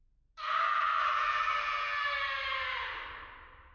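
A long, loud scream that starts about half a second in, then slowly falls in pitch and fades away over about three seconds.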